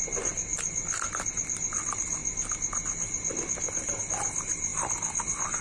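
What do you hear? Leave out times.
Close-up crunching and chewing of broken terracotta diya (clay lamp) pieces coated in white paste.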